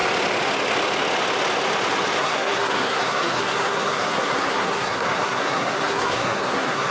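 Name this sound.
tractor engine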